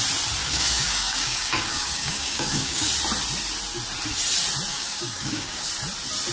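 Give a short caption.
Chicken karahi with yogurt frying and sizzling in a metal pan while it is stirred with a wooden spoon, with scattered short scrapes and knocks of the spoon against the pan.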